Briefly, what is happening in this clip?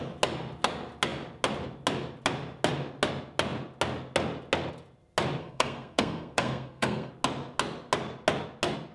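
Small hammer striking the cut flap of a Jeep Cherokee XJ's steel rear quarter panel to fold the sheet metal inward.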